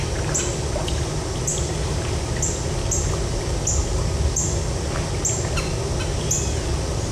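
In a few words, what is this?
animal chirp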